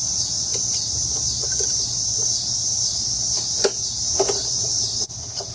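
A steady, high insect chorus, with a few faint, irregular metallic clicks and taps from a socket tool on the motorcycle's front brake caliper bolts; the sharpest tap comes about three and a half seconds in.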